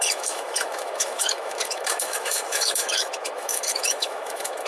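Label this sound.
hand tools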